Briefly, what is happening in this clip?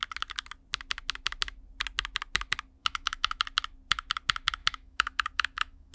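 Fast, continuous typing on a Rexus Daxa M61 mechanical keyboard in an aluminium case, built with lubed KTT Rose switches and cherry-profile keycaps for a clunky sound.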